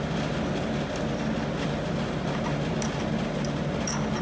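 Light metallic clicks as a small splined chain-drive gear and its washer are worked off a shaft by hand, a couple of times near the end, over a steady low background hum.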